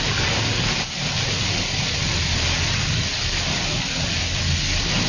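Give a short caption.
Boiled beef chunks and green chilies sizzling as they are sautéed in a nonstick frying pan.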